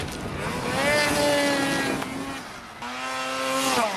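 Snowmobile engines revving hard, the pitch climbing and falling as the throttle is worked. About three seconds in, the sound cuts to another snowmobile revving.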